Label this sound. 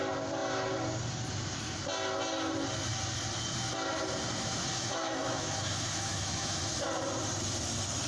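locomotive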